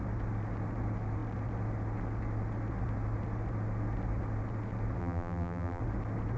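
Steady low hum with a background hiss, unchanging throughout.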